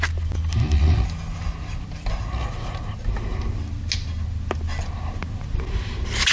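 Hands working the new O2 sensor's wiring into place under the truck: soft rustling and small clicks, with one sharp click about three and a half seconds in and a brief scrape near the end, over a low steady rumble.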